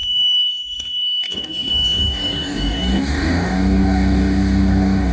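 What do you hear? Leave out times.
The engine-panel alarm buzzer sounds a steady high tone while a sailboat's inboard diesel engine is cranked by the starter.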